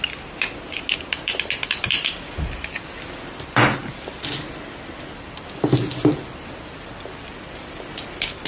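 Small plastic dolls handled on a wooden tabletop: a quick run of light plastic clicks, a sharp knock about three and a half seconds in as a doll is set down, then softer handling and two more clicks near the end.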